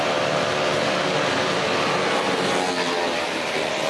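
A vehicle engine running steadily, its pitch sliding upward a little past the three-second mark.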